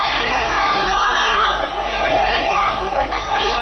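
Several people talking at once, their voices overlapping in a continuous chatter.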